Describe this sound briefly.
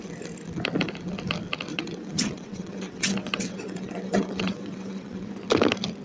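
Bicycle rolling over tiled paving and asphalt, with frequent sharp rattles and clicks as it goes over the bumps, over a steady background of street noise.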